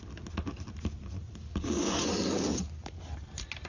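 A pen drawing a line across paper: one scratchy stroke about a second long near the middle, with a few small clicks around it.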